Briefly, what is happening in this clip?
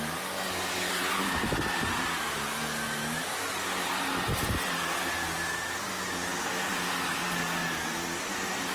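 Upright vacuum cleaner running on a rug, its motor hum with a steady high whine, the pitch wavering up and down as it is pushed back and forth.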